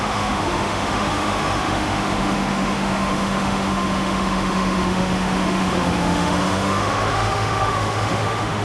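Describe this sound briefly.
Fendt tractor engine running under load as it drives a Westa W900 tractor-mounted snow blower that is throwing snow.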